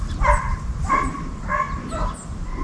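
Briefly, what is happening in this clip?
A deer hound barking faintly, about ten barks of the same pitch in a loose repeated series, some a little drawn out. It is a hound giving voice as it works a deer during a dog drive.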